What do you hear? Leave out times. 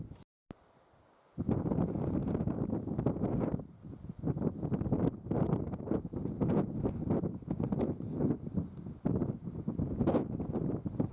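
Strong wind buffeting the camera microphone in gusts.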